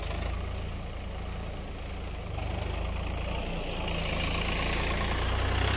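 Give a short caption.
Swaraj 855 FE tractor's three-cylinder diesel engine running under load as the tractor drags a rear blade through loose soil.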